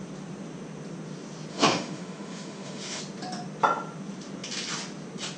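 Knife work at a wooden cutting board with small vegetables: two sharp knocks, about two and four seconds in, the second with a short ringing tone, among softer scraping and rustling. A steady low hum runs underneath.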